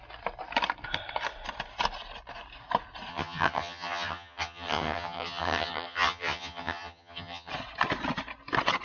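A cardboard retail box being opened and handled by hand, rustling, with irregular clicks and taps as the plastic RC wheels inside are pulled out and knock together.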